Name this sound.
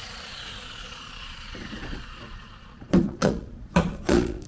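side skirt panel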